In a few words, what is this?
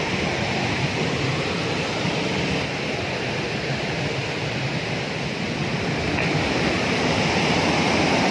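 waterfall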